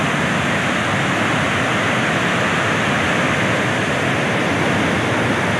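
A large waterfall in full flow: a loud, steady rush of falling water.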